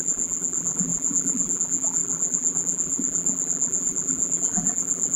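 A faint, steady, high-pitched insect-like trill over quiet room noise.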